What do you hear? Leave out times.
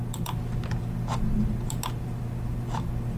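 Computer keyboard keys and mouse clicks, faint, coming at irregular intervals, over a steady low hum.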